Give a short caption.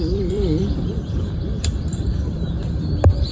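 Outdoor pond-side ambience.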